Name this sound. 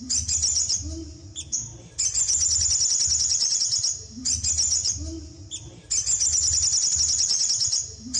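sunbird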